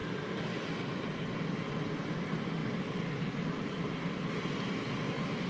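Steady, even rushing background noise with no distinct sounds standing out of it.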